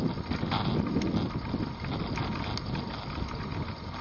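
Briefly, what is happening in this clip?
Wind buffeting and road rumble picked up by a handlebar-mounted action camera on a moving bicycle, a steady low rush with small irregular knocks from the bars jolting over the path.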